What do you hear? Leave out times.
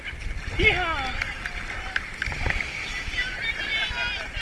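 Kayak running through foaming whitewater: a steady rush of water with a few paddle splashes.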